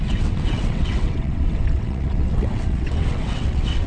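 Wind buffeting the microphone in a steady, uneven low rumble, with small waves lapping at the water's edge.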